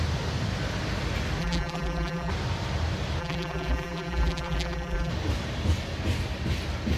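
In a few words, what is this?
freight train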